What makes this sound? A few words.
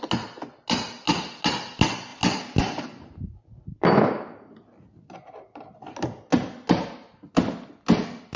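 hammer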